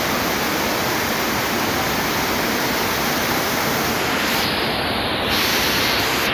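Fast-flowing muddy floodwater rushing in a steady, even torrent.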